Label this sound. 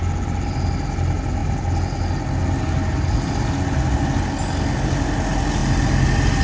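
engine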